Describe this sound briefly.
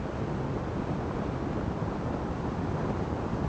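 Steady wind rush over the microphone of a BMW R 1200 GS Adventure motorcycle cruising at about 80 km/h, with the bike's running and road noise mixed in beneath it.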